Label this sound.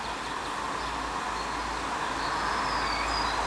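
ambient noise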